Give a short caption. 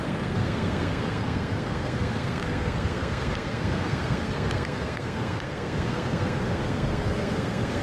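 Heavy ocean surf breaking on a sandy beach, a continuous wash of noise, with wind buffeting the microphone in low gusts now and then.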